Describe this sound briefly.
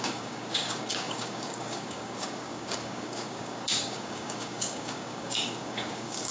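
Crisp crunching and chewing of a raw mini sweet pepper stuffed with cream cheese: sharp, irregular crunches.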